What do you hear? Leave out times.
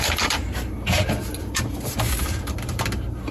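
Irregular light clicks and taps of hands handling plastic: a plastic bucket being set in place and the black plastic sink drain trap being gripped and worked loose.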